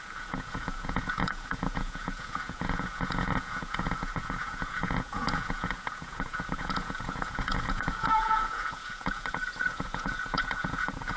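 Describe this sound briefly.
Irregular knocks, bumps and rattles from a moving body- or bike-mounted action camera travelling along a snowy forest trail, over a faint steady hiss.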